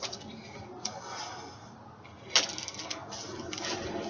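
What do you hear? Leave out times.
Scattered light taps and clicks from a person hooping with an LED hula hoop.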